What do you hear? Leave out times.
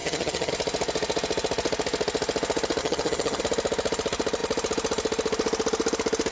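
Briggs & Stratton Professional Series 19.5 hp lawn mower engine running steadily after being hotwired and started, with a rapid even firing beat.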